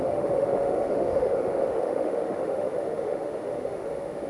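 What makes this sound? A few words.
freight train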